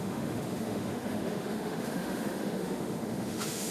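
Steady low rumble of a car idling in slow traffic, heard from inside the cabin, with a brief hiss near the end.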